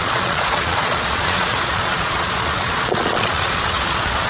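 Steady rushing of a flowing stream, with one brief sharp sound about three seconds in.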